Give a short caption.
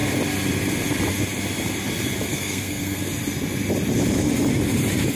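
Kubota rice combine harvester's diesel engine running steadily under load while it cuts and threshes rice, a steady low engine note with mechanical clatter over it.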